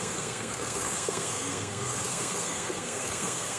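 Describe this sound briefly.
Tomato, onion, ginger and garlic masala paste sizzling steadily in hot oil in a karahi, with small pops, as a wooden spatula stirs it. The paste is being fried until the oil separates out.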